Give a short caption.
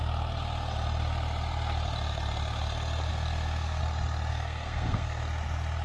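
Al-Ghazi tractor's diesel engine running steadily under load while pulling a suhaga (levelling plank) over ploughed soil. The drone fades gradually as the tractor moves away.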